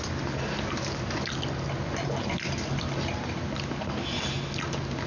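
Close-miked eating sounds: chewing with scattered small, wet mouth clicks and lip smacks, the strongest about two and a half seconds in, over a faint steady hum.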